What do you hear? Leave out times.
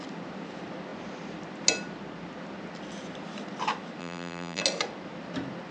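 Metal knife and fork clinking and scraping against a dinner plate while food is cut. There are a handful of sharp clinks.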